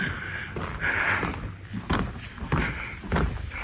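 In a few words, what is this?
footsteps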